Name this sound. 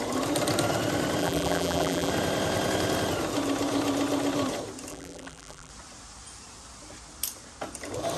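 sewing machine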